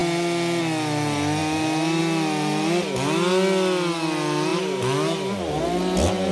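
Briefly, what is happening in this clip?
Chainsaw cutting through a thick tree trunk at full throttle. Its pitch repeatedly drops as the chain bogs down in the wood and climbs back as the cut eases, with steadier high-revving stretches in between.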